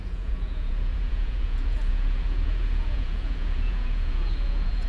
stereofeldaufnahmen im mai 08 - morgens
project: klang raum garten/ sound in public spaces - in & outdoor nearfield recordings